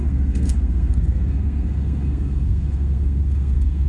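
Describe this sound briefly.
Airbus A320-200 cabin during takeoff.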